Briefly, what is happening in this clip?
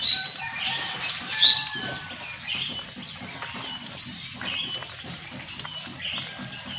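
Chickens in the background.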